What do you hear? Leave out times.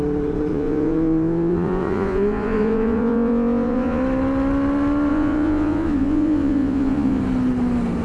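Inline-four superbike engine on the move.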